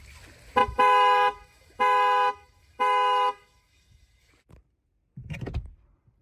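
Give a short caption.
2023 Chevrolet Malibu's horn sounding as its alarm: a few short blips.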